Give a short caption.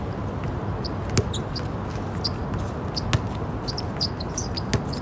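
Basketballs bouncing on a hard court, about seven sharp, irregularly spaced impacts over a steady background hubbub.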